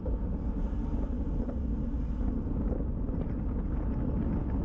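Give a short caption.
Wind rushing over the microphone of a camera mounted on a racing road bike, with tyre and road noise underneath, at a steady 20 to 25 mph. Scattered short clicks and knocks run through it.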